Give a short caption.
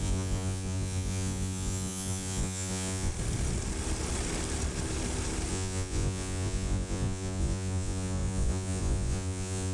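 A motorcycle running steadily at road speed, its engine drone half buried under loud, constant wind buffeting on the microphone.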